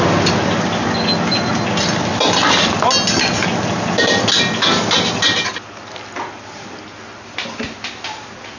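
Oil sizzling in a wok as coated pieces deep-fry. A metal utensil is worked in the wok with a run of sharp metal clinks for about three seconds; about five and a half seconds in it goes much quieter, with only a few soft knocks.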